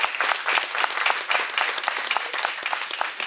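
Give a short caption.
Audience applauding.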